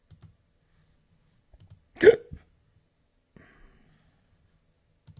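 Scattered faint computer-mouse clicks, and about two seconds in one short, loud vocal noise from the person at the desk, typical of a hiccup.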